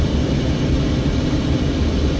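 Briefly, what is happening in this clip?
Steady low road and engine rumble inside a moving Mercedes-Benz car's cabin as it drives along town streets.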